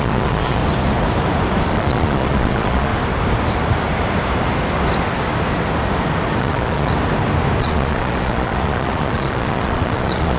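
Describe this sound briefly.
Steady roar of city traffic.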